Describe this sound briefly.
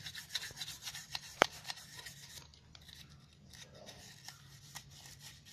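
A stiff plastic brush scrubbing a motorcycle carburettor body clean of dust, in stretches of scratchy brushing with small clicks as the part is handled.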